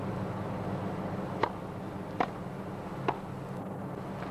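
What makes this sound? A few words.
tennis rally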